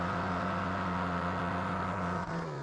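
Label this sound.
outboard motor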